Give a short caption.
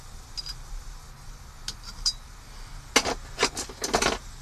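Scattered light clicks and small metallic rattles as the horn button's contact parts and screws are fitted into a steering-wheel hub by hand.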